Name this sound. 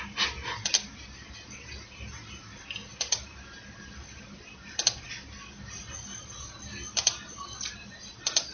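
clicking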